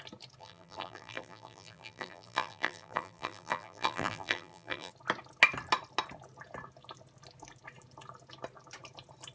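Thick tomato sauce bubbling and popping in a steel pot, mixed with a wooden spoon scraping and knocking pepper purée off a ceramic plate. Irregular sharp pops and taps come several a second over a low steady hum.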